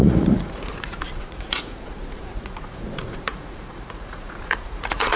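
Handling noise from a plastic Philips portable radio being turned over in the hand: a dull thump at the start, then scattered light plastic clicks and a short rustle about four and a half seconds in.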